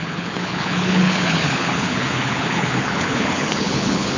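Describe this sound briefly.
Vehicle passing on rain-wet pavement.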